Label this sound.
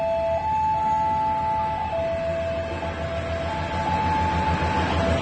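level crossing alarm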